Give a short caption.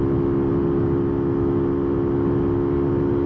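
Honda motorcycle's carbureted engine running at a steady cruise during its break-in period, with the carburetor's intake noise and wind rushing on the microphone.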